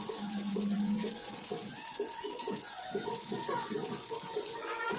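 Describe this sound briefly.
Breaded shrimp deep-frying in hot oil: a steady sizzle and bubbling.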